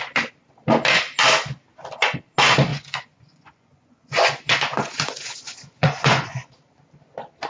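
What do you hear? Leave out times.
Hands opening a metal trading-card tin and lifting out its contents: irregular clunks, scrapes and rustles of the lid and packaging.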